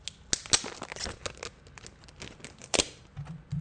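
Comic books being handled at a desk: a run of crackles and rustles, the loudest about half a second in and again near three seconds.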